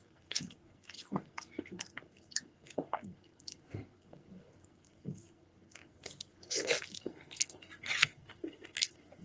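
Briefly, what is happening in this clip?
Close-miked eating of a saucy seafood boil.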